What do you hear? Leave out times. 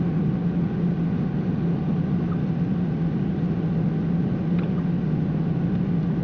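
Steady drone and low hum inside an Airbus A319 cabin parked at the gate before engine start: the aircraft's air conditioning and ventilation running.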